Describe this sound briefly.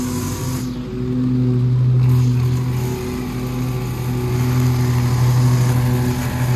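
Gas string trimmer engine running at high speed, easing off briefly a few times and picking up again.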